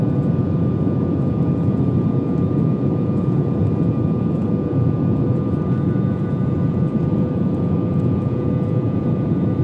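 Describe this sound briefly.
Cabin noise inside an Airbus A320 on final approach: a steady rush of airflow and jet engine noise, with a few constant tones above it.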